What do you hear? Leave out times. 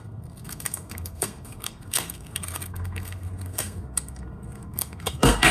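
Thin clear plastic bag crinkling and rustling as it is pulled off a small plastic Nendoroid figure, with scattered sharp clicks.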